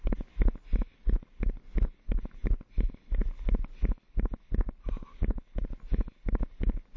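A runner's footfalls on a gravel road, heard as a regular thud with a short crunch, about three strides a second.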